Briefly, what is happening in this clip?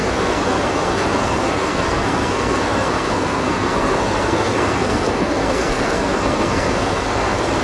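River rapids flowing over rocks: a steady wash of water.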